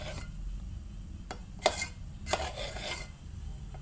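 Metal ladle scraping against the side and bottom of a metal pressure cooker as freshly cooked rice is stirred and fluffed, in several short scrapes with a sharp clink near the end.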